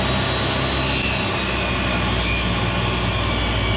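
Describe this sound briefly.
Table saw running at speed with a steady high whine as a thin strip of wood is ripped through the blade.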